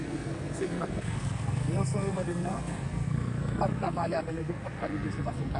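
Street noise: a motor vehicle engine running steadily close by, with people talking over it. It starts suddenly just after the start.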